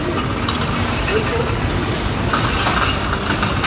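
Steady ambient noise of a market hall: a continuous low rumble, like traffic or vehicles, with indistinct voices coming and going.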